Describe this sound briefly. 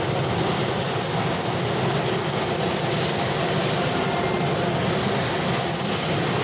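UH-60J rescue helicopter's twin turboshaft engines starting up: a steady turbine whine and rumble.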